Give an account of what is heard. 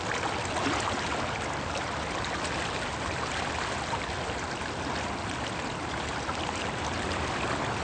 Soundscapes > Nature
Sound of current in the Mapocho River, Chile.
Recording made in Chile, Santiago, on the Mapocho River, near the airport, at 6:00 pm, recorded with Zoom H6.